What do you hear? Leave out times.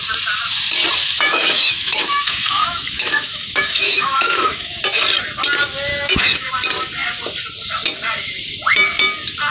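Shellfish (shamuka) meat frying and sizzling in a steel kadai, stirred with a metal spoon that clinks and scrapes against the pan many times. The water given off by the shellfish is being cooked down.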